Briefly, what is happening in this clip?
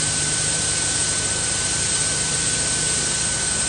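Steady hiss with a faint constant hum underneath: the recording's own background noise, with no other sound.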